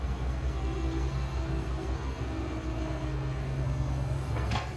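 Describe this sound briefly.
Caterpillar 312D hydraulic excavator working: its diesel engine runs under load, with hydraulic flow noise as the boom, arm and bucket move and the machine swings.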